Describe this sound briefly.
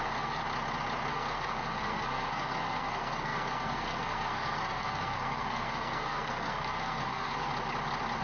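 Steady steam hiss from a standing German steam locomotive as it is slowly turned on a turntable, with a few faint knocks along the way.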